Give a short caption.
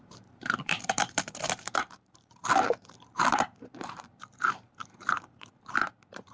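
Close-miked chewing of crispy fried vegetable crackers.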